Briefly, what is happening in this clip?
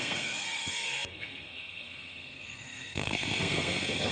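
Loud running workshop machinery, its noise starting and stopping abruptly several times.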